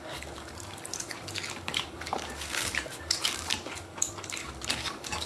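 Scattered clicks and taps of forks and chopsticks on dishes, with kitchen scissors snipping through a cheese-sausage corn dog.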